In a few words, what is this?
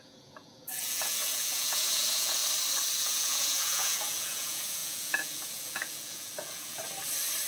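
frying food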